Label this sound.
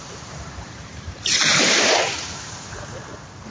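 water lapping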